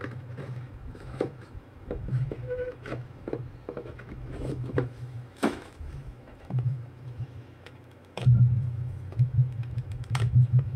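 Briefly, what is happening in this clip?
Hands handling and opening a cardboard trading-card box, with scattered clicks, taps and scrapes of the box and lid.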